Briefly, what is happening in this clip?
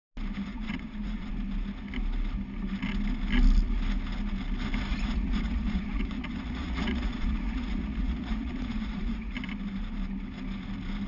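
Wind buffeting the microphone over water rushing and splashing along the hull of a sailing yacht heeled hard in a stiff breeze.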